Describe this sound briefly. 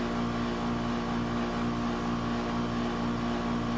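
A 20-year-old Bryant air-conditioning condensing unit running: the compressor and outdoor fan make a steady, even hum with a rush of air, unchanging throughout.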